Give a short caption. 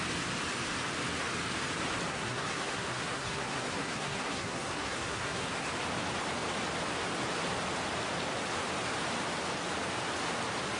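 Rain falling steadily.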